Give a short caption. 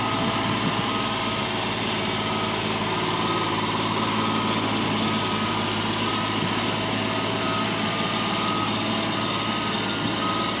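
JLG 400S telescopic boom lift's engine running steadily while the boom is lowered and swung.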